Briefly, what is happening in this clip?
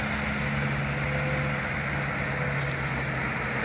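Bell B40D articulated dump truck's diesel engine running steadily.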